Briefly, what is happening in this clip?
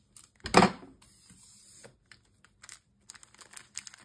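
Scissors snipping open a foil trading-card booster pack.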